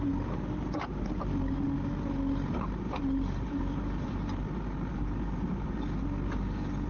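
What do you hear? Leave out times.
Backhoe loader's diesel engine running steadily.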